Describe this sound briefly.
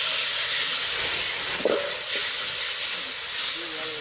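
Chopped onions and tomatoes sizzling as they fry in an iron kadai.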